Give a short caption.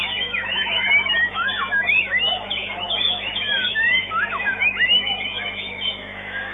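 White-rumped shamas singing: fast, varied whistled phrases of sliding notes, several birds overlapping at once, over a steady low hum.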